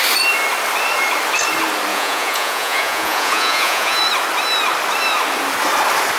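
River water running steadily, with repeated short, arched bird calls over it.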